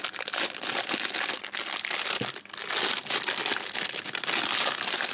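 Clear plastic packaging bag crinkling and crackling as it is pulled open by hand, a dense run of crackles that gets louder about two and a half seconds in and again near the end.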